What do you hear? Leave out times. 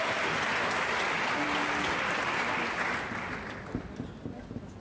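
Theatre audience applauding.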